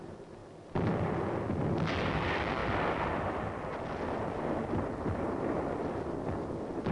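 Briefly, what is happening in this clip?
Self-propelled 155 mm guns firing: about six heavy blasts, each a sharp report trailing off in a long rumble.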